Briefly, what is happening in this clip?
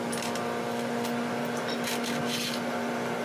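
A socket tool working the rusted steel bolts of an old generator frame.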